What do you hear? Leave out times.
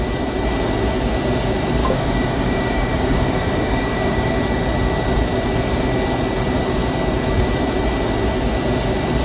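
Jet airliner engines heard from inside the cabin: a steady loud rush with a thin whine.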